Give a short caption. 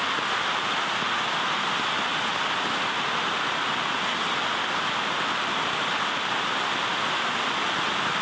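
Stucki 'Meerjungfrau' gold fountain firework (Vulkan) burning with a steady, even hiss and no bangs.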